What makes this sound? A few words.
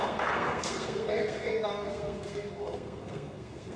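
floorball game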